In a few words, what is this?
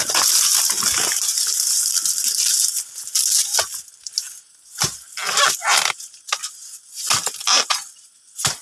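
palm fronds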